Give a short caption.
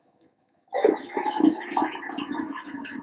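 Water poured from a glass into a glass of soda.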